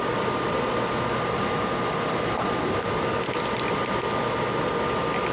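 Steady fan-like hum with a thin constant whine running under it; a few faint light ticks come about two and a half to three and a half seconds in.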